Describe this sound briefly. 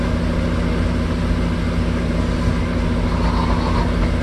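Steady low machine hum made of a few even tones.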